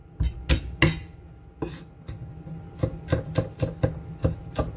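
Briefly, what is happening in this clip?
Chinese cleaver chopping garlic cloves on a wooden cutting board: runs of quick knocks separated by short pauses.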